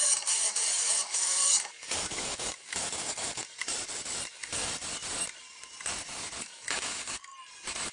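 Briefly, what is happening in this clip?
A drill bit in a benchtop mill-drill cutting through a thick steel tube wall, with rapid, irregular clicking and crunching as the chips break off.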